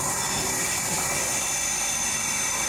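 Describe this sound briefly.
A train at the platform running steadily, a hissing rumble under a high steady whine.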